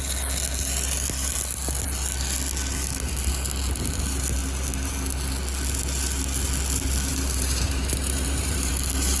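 Shielded metal arc (stick) welding with a 7018 electrode: the arc crackles and hisses steadily as the rod burns, over a constant low hum.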